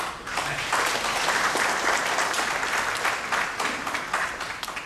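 Audience applauding in a hall: many hands clapping, starting just after the moment begins, at its fullest in the middle and thinning out toward the end.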